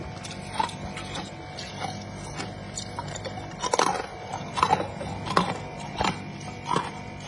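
Freezer frost being crunched in the mouth: sharp crackly chewing crunches that grow stronger and more regular from about four seconds in, roughly one and a half a second, over a steady low hum.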